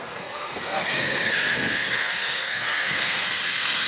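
Twin jet engines of a jet-powered show truck running, a high whine over a steady rushing noise, the whine sliding slowly down in pitch.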